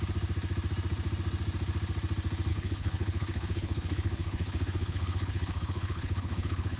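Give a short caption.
Small engine running steadily with a fast, even putter.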